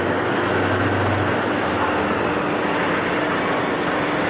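British Rail Class 56 diesel-electric locomotive 56099 with its Ruston-Paxman V16 diesel idling: a steady drone. Its low hum drops away about one and a half seconds in, leaving a higher steady tone.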